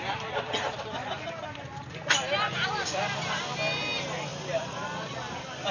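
Indistinct chatter of people around the pits over a low steady hum, with a couple of sharp clicks about halfway through; the electric drag bike on the track is not heard.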